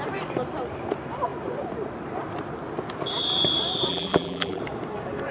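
A single steady whistle blast, about a second long, a little past halfway, signalling the play is over. Voices and shouts on the field run underneath, with a few sharp knocks.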